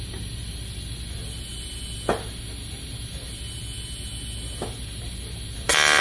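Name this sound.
welder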